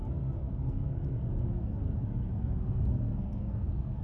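Porsche Cayenne heard from inside the cabin at speed: a steady, loud low rumble of engine and road noise.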